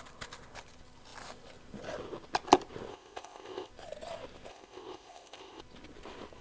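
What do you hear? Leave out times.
A person crunching and chewing a chunk of powdery, frosty ice, with many small crackles.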